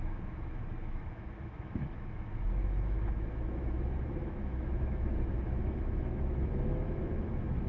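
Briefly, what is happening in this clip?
Cabin noise of a 2014 Volkswagen Passat 1.8T, with its turbocharged four-cylinder engine cruising: a steady low rumble of engine and road noise.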